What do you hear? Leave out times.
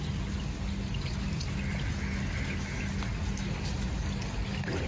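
Steady rain falling on a swimming pool and wet paving, with scattered drops ticking close by.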